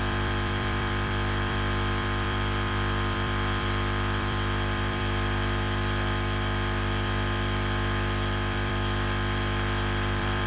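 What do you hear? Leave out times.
A loud, unchanging hum over a steady hiss, with several fixed pitches held throughout. It is a constant machine or electrical background noise.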